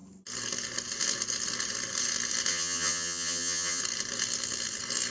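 Wire-feed welder crackling steadily as it lays a short bead on a steel steering extension of a riding mower. It starts about half a second in and stops just before the end.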